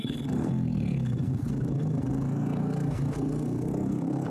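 Motorcycle with a blue-head exhaust running loud while being ridden at low speed, a steady, deep engine note whose pitch wavers slightly, dipping briefly near the end.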